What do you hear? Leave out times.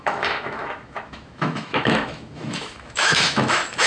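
Handling noise from work with tools and metal rods on a table: a scatter of short clicks, taps and rustles.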